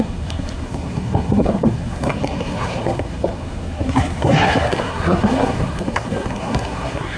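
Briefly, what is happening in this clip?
Water slapping and splashing against a fishing kayak's hull as it moves through choppy water, with irregular sharp knocks and splashes against the hull.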